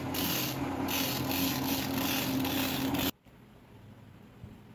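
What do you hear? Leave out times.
Shoe-repair sanding machine running with a steady motor hum, and a black sole being pressed against its abrasive wheel in repeated gritty rasping strokes.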